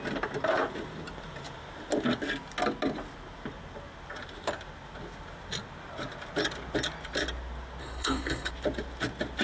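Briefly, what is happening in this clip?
Irregular metallic clicks, taps and knocks of hand tools and metal parts during repair of a VW T2 bus's broken accelerator pedal hinge.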